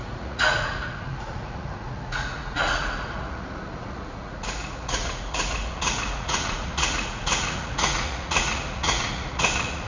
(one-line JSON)
{"title": "Berlin Bürknerstr., backyard window - renovation", "date": "2013-10-07 10:20:00", "description": "scaffolders and renovation works in my backyard. this neighbourhood Kiez is developing, so these sounds can be heard all over.\n(Sony PCM D50, internal mics)", "latitude": "52.49", "longitude": "13.42", "altitude": "45", "timezone": "Europe/Berlin"}